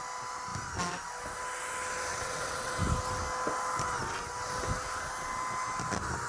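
Corded drywall screw gun running continuously with its trigger locked on, giving a steady whine. Its pitch dips briefly a few times as the clutched tip engages under pressure to drive screws into ceiling drywall.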